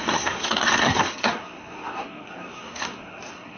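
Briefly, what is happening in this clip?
Close handling noise.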